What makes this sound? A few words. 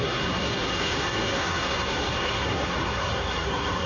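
passenger train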